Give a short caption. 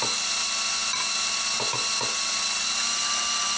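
DeWalt cordless drill running steadily with a spoon in its chuck, whisking eggs in a glass bowl; the spoon clicks against the glass now and then.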